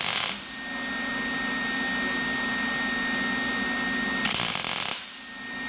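Electric welder arcing in two short crackling bursts, tack-welding the emergency-brake handle's pawl to a tooth of its ratchet gear. The first burst comes right at the start, the second about four seconds in, with a steady hum between.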